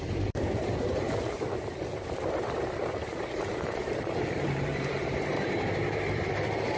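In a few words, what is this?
engine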